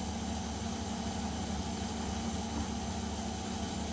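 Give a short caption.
Myford ML7 lathe running steadily at about 400 rpm while a cobalt drill in the tailstock bores through a hardened tool-steel collet chuck holder. There is a steady machine hum with a steady high-pitched whine over it.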